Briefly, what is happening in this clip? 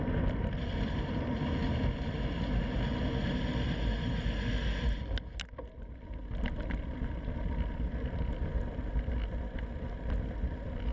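Wind rushing over a handlebar-mounted GoPro's microphone while riding a road bicycle, with steady road rumble from the tyres.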